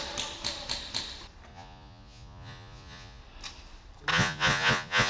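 Airsoft guns firing a rapid string of sharp shots, about four a second, starting about three-quarters of the way through, after a quieter stretch with a few faint clicks.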